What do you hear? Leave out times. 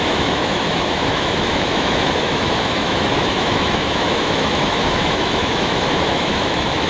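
Mountain waterfall: water pouring down a high rock face and over boulders, a steady, unbroken rush of falling water.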